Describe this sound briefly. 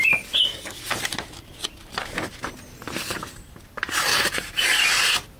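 Knives and a sheath being handled: rubbing, sliding and scattered clicks.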